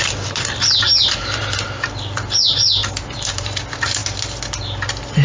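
Clear plastic bag crinkling and rustling as a kit's decal sheet is handled and slid back into it, with scattered crackles. A small bird chirps in quick pairs of high notes falling in pitch, a few times.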